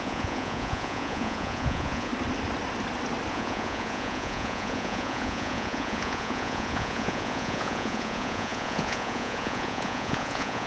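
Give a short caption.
Steady rushing of water from a small mountain waterfall and its stream, an even hiss that never lets up.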